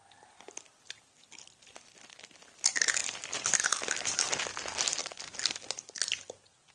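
Satin ribbon crumpled and rustled in the hand close to the microphone: a dense crinkling crackle that starts suddenly about two and a half seconds in and lasts about three and a half seconds, after a few faint scattered ticks.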